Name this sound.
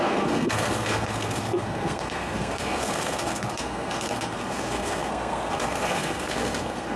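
food preparation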